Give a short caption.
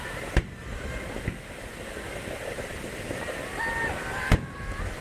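Fireworks shells bursting: about eleven sharp booms at uneven intervals, over steady background noise of crowd and surf.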